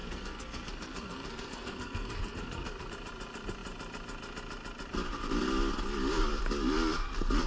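Dirt bike engine running on rough ground. About two-thirds of the way in it gets louder, the throttle worked hard with the pitch swinging up and down.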